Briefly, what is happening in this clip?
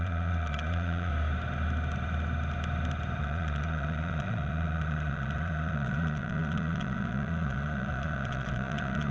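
Motorcycle engine running steadily at cruising speed through a road tunnel, with wind and road noise.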